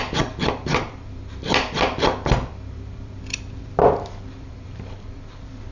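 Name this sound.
knife scraping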